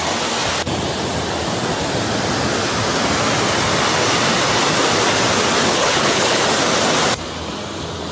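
Fast river water rushing over a weir and rapids, a steady loud rush. Near the end it drops suddenly to a softer, quieter rush.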